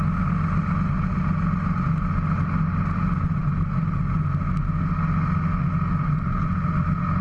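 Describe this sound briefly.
Motorcycle engine running at a steady cruising speed on the highway, an even drone that holds without change throughout.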